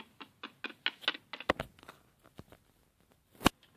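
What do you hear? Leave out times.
Irregular clicks and taps of small plastic toys and wooden blocks being handled and set down on a wooden tabletop, with three sharper knocks.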